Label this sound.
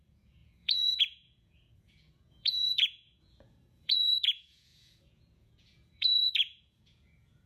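bird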